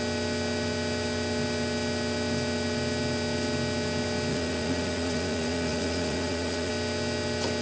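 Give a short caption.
Steady electrical mains hum with several fixed tones layered on it, unchanging throughout.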